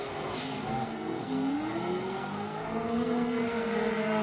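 Drift cars' engines revving hard, their pitch rising through the middle and falling back near the end, over a continuous hiss of spinning, squealing tyres.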